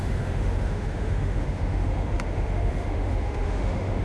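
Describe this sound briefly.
Street traffic on a wet road: a steady mix of passing vehicles and tyre noise over a heavy low rumble.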